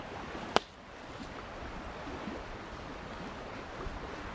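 Steady rushing outdoor background noise, with one sharp click just under a second in.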